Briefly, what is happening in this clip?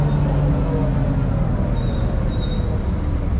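A motor vehicle running steadily, its whine slowly falling in pitch as it slows down.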